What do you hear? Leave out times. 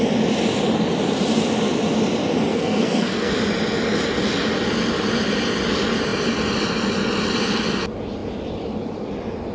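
Loud, steady jet noise from an F-35B Lightning II's F135 turbofan as the jet hovers and sets down vertically.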